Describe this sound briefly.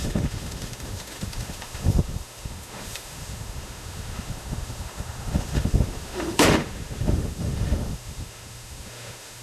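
Wind gusting on the microphone, with several clunks and knocks.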